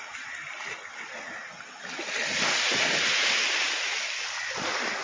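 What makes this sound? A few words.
sea waves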